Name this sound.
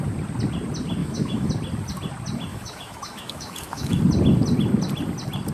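wind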